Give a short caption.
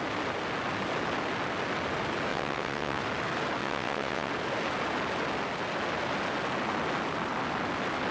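Steady rushing noise of wind buffeting the microphone and water rushing past a boat running at full speed.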